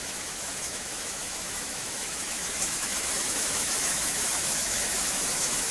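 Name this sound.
rain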